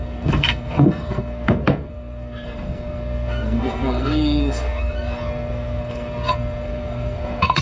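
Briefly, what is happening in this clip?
Aluminium soft-plastic bait mold plates clinking and knocking as they are pulled apart and handled: two clusters of sharp metal clicks, over a steady hum.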